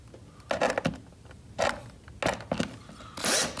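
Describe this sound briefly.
Power driver with a T20 Torx bit spinning out the screws on an air filter housing cover, in two short bursts.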